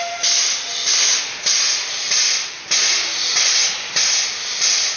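MÁV 220 (ex-Ia) class steam locomotive chuffing in a steady, even rhythm, about three hissing exhaust beats every two seconds as it works slowly under its own steam.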